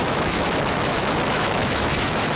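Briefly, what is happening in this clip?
Loud, steady wind noise on a motorcycle-mounted camera's microphone while riding at road speed, with the motorcycle's engine running underneath.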